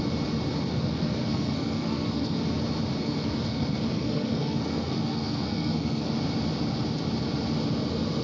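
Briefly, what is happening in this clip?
Yak-42's three rear-mounted Lotarev D-36 turbofans heard from inside the cabin during the climb after takeoff: a steady loud rush with a high turbine whine.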